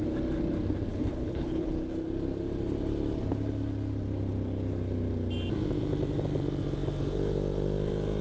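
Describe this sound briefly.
Ducati Monster 821's 90-degree V-twin engine running under way, its pitch climbing and falling again and again as the throttle is worked and gears are changed.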